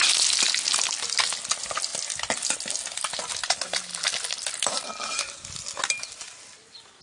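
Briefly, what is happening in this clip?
Turmeric-coated boiled eggs sizzling in hot oil in a steel wok as they are lifted out with a metal spatula, the spatula clinking and scraping against the pan.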